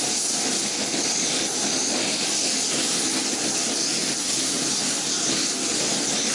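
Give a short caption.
The twin turboprop engines of a C-27J Spartan running on the ground: a loud, steady rush and hiss.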